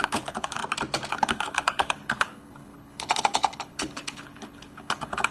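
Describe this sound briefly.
Typing on a Razer BlackWidow V3 keyboard with silent yellow mechanical switches.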